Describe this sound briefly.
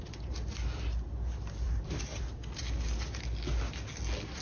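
Origami paper being folded and pressed by hand: faint, irregular rustling and crinkling.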